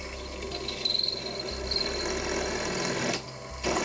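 Small benchtop milling machine (Proxxon FF 230) running with a twist drill cutting a cross hole into a silver-steel shaft part, a steady motor hum with the grind of the cut. The sound dips briefly about three and a half seconds in, then comes back louder.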